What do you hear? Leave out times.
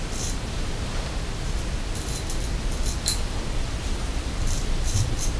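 Portland Razor Sprite straight razor scraping through lathered stubble on the neck: short, crisp rasping strokes that come in small clusters several times.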